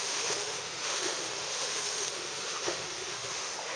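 Swimmers splashing through the water of an indoor swimming pool: a steady, noisy wash of water, with one brief louder splash about three seconds in.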